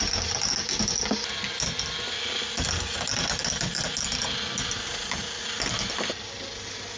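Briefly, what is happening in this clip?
K'nex ball machine running: a steady motor hum, with bursts of rapid clicking and clattering as plastic balls run along the tracks and lifts.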